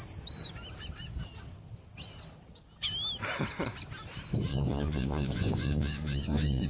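A flock of gulls calling, many short, sharp cries overlapping one another. About four and a half seconds in, a loud low rumble joins them.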